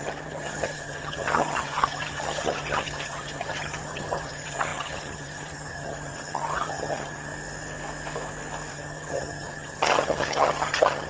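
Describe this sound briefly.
Elephants drinking at a waterhole: irregular splashes and trickles of water as trunks dip and spill, over a steady background hum.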